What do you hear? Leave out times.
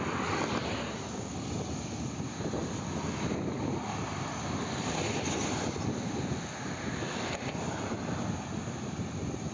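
Traffic of trucks and buses on a highway, a steady rush of engines and tyres that swells as vehicles pass.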